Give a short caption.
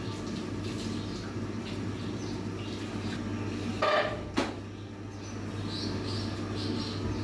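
Steel cooking pots and utensils clanking.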